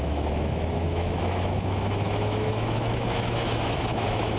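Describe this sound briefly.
Honda ST1300's V4 engine through Staintune mufflers, heard from the moving bike.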